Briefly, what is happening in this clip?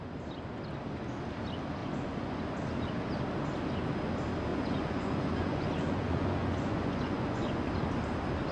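Distant EMD GP38-2 diesel locomotive.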